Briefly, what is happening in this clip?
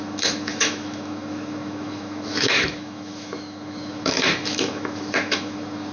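Kitchen knife cutting peeled broccoli stems on a plastic cutting board: irregular sharp knocks of the blade meeting the board, some single and some in quick runs of a few, over a steady low hum.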